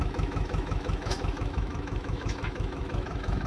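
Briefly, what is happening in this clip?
Swaraj mini tractor's diesel engine running steadily with an even chugging pulse as it drags a leveller frame through tilled soil. A few short sharp clicks sound over it.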